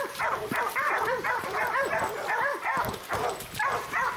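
A pack of bear hounds baying, with several dogs barking over one another in quick, rising-and-falling calls, several a second, with no let-up.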